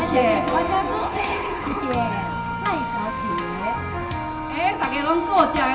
豐年公園, Beitou, Taipei City - Community party
Community party, Sony PCM D50 + Soundman OKM II